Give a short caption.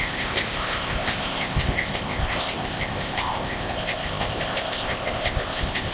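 Narrow-gauge steam locomotive hissing steadily as steam escapes from its open cylinder drain cocks while it moves slowly.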